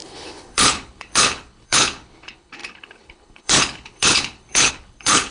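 Hand hammer striking the top die of a Smithing Magician guillotine tool fitted with tenoning dies, forging a 3/8-inch tenon on a hot flat bar. There are three sharp metallic blows about half a second apart, a pause of over a second, then four more, with faint small clinks between.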